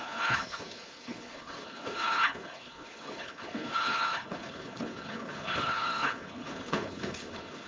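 A small motor-driven mechanism whirring in short buzzing bursts, about one every two seconds, with a few knocks between.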